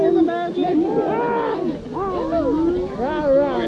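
People's voices overlapping, with strongly sliding pitch and no clear words, like playful vocalizing among a small group.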